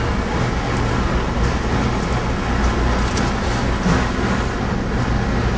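Steady low hum of room noise, with faint soft handling sounds of a plastic cutter pressed into rolled gingerbread dough on a wooden table.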